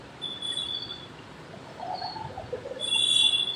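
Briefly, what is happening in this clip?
Birds chirping.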